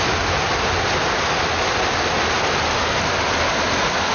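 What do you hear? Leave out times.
Creek water rushing steadily over rocky rapids.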